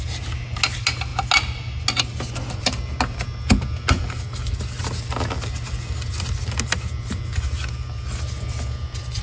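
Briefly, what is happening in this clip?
Hand work on plastic engine-bay vacuum lines and fittings: scattered sharp clicks, taps and short rattles.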